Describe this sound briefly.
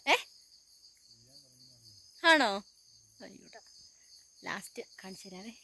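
A steady, high-pitched insect drone from the forest undergrowth, holding two constant tones throughout, heard between short bursts of a woman's speech.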